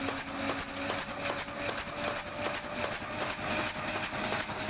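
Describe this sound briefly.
Old Ruston Hornsby horizontal diesel engine running under load, powering a chakki flour mill, with a fast, even mechanical clatter.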